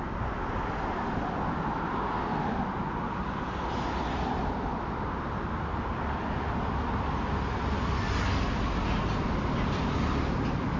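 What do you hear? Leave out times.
Steady highway traffic noise as container trucks, cars and motorbikes pass one after another, engine and tyre noise swelling with each passing vehicle.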